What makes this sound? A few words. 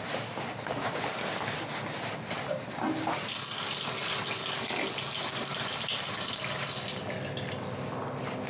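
water tap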